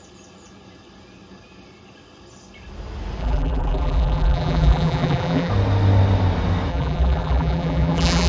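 Underfloor diesel engines of a Class 159 diesel multiple unit running, a low steady drone that swells in about two and a half seconds in and holds. About eight seconds in, a sudden sharp air hiss from the train's brake system joins it.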